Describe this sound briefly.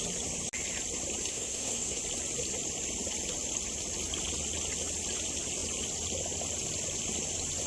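Small ditch of water trickling and flowing steadily, with a steady high hiss over it.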